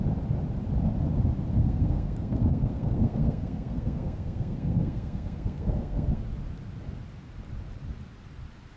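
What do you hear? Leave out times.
Thunderstorm with steady rain.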